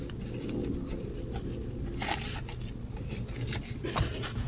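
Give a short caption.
Scattered light clicks, scrapes and rubs as a new spin-on oil filter is handled and threaded by hand onto a 2007 Hummer H3's filter mount.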